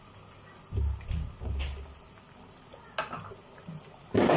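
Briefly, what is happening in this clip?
Fish-head curry in a steel pot heating toward the boil, with faint scattered bubbling pops.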